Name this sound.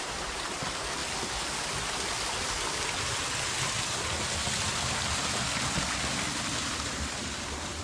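stream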